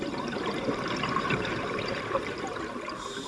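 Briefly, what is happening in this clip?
Scuba regulator breathing underwater.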